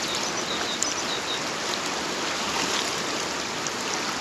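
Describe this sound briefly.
River water flowing steadily past the bank, an even rushing sound.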